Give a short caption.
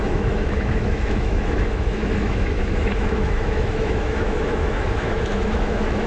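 Mountain bike rolling fast downhill on a dirt road: tyres rumbling over the dirt and loose stones, the bike rattling, with wind on the microphone, a steady loud din.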